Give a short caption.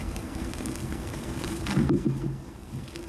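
Hands squeezing and digging through loose powdered gym chalk in a bowl: a steady soft crunching and squishing of the powder.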